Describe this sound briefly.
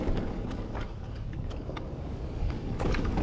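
Canyon Torque:ON electric mountain bike rolling fast down a dirt singletrack: continuous tyre noise and the bike rattling over the rough ground.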